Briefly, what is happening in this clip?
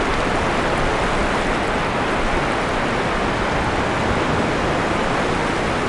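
Sea waves washing on the shore.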